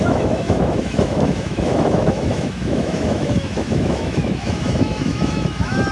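Pontoon boat under way: a steady outboard motor and rushing air and water noise, which cut off suddenly near the end.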